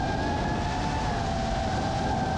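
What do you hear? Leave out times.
FPV drone's brushless motors and propellers whining steadily.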